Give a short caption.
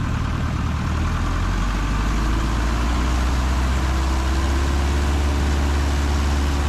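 Piper J3 Cub's 65-horsepower engine and propeller running.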